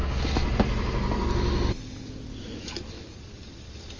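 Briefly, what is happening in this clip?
Spinning reel being cranked to reel in a cast lure.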